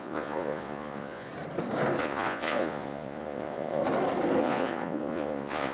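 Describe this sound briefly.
Skateboard wheels rolling and grinding across the bare concrete of an empty swimming pool as the skater rides the floor and carves the wall.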